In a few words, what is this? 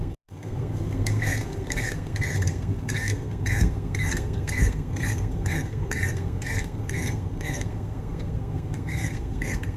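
vegetable peeler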